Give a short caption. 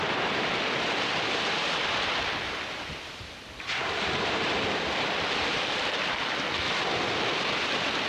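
Rough-sea surf breaking against concrete breakwater blocks in strong wind.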